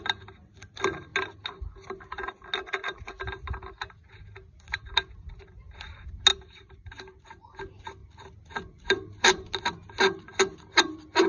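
Irregular light metallic clicks and ticks as a threaded steel bush is screwed in by hand on the nose of a surface grinder spindle, getting louder and closer together near the end.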